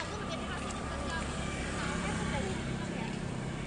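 Street noise: a motor scooter's engine rumbling past, growing louder in the second half, with the voices of passers-by in the background.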